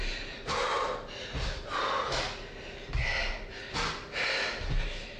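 A woman breathing hard through a fast exercise set: short, forceful exhales about once a second, in rhythm with the reps, with a few soft low thuds between them.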